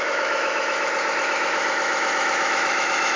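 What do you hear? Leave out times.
Engine sound of a radio-controlled scale model tractor running steadily.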